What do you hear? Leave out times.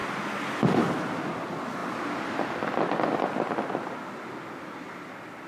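Aerial firework shells bursting.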